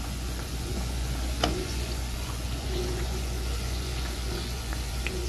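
Twisted dough biscuits frying in oil over medium heat: a steady sizzle of bubbling oil, with a couple of faint clicks.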